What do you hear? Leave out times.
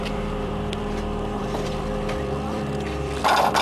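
Steady low drone.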